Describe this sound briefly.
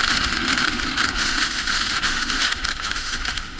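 Strong blizzard wind blasting across the camera microphone in a continuous noisy rush.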